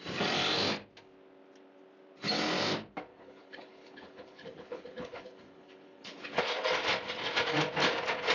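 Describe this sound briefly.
Aluminium extension ladder being moved and set up against wooden wall framing: two short dragging scrapes.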